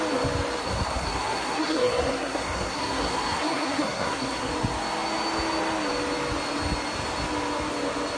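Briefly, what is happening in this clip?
Dirt Devil PowerMax Pet upright vacuum cleaner running on carpet: a steady motor whine over a rush of air, with the lower hum shifting slightly as it is pushed along.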